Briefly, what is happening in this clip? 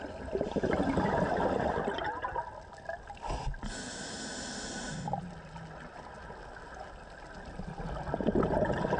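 A scuba diver breathing through a regulator underwater.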